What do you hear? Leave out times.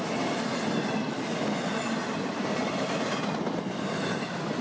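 Intermodal freight cars of a Florida East Coast Railway train rolling steadily past: a loud continuous rumble of steel wheels on rail with irregular clicking and clattering over the rail joints, and a faint steady high tone over it.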